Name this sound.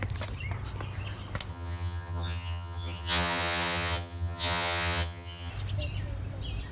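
hose nozzle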